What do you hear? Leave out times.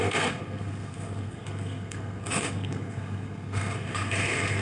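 Small plastic clicks as drinking-straw pieces are handled and pressed together.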